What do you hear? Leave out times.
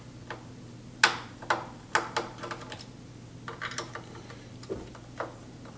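Screwdriver working the screws out of a sheet-metal bar in an open instrument chassis: irregular light clicks and taps of the metal parts.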